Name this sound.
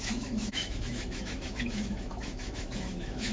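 nail file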